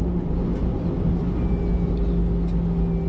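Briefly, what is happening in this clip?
Jet airliner cabin noise while the plane rolls on the ground: steady engine hum over a deep rumble from the airframe and wheels.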